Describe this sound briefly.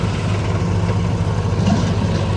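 Diesel engines of a JCB backhoe loader and a tractor running steadily.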